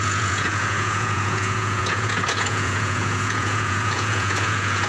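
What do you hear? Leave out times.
JCB tracked excavator's diesel engine running at a steady pitch, a low steady hum with a higher whine above it, while the bucket digs out tree roots.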